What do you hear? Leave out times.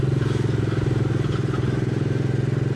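Small gasoline engine of a Tomorrowland Speedway ride car running at a steady cruising speed: an even, unchanging engine drone.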